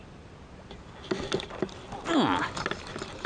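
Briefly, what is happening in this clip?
Sharp clicks and knocks from the rod, reel and boat as a small fish is reeled in and swung to the boat.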